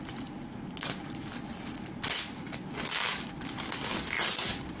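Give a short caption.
Plastic mailer bag being torn open and crinkled by hand.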